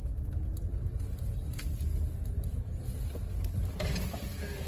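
Car engine running at low speed, heard from inside the cabin as a steady low rumble while the car creeps forward.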